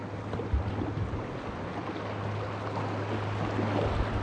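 Rushing water of a shallow river riffle around a kayak running through it, with water splashing along the hull; the rush grows louder near the end.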